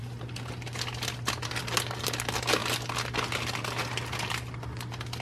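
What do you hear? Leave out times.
Thin clear plastic bag crinkling as hands push a foam squishy toy duck back into it.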